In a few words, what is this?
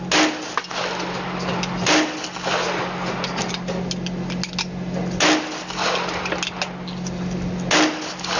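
shotgun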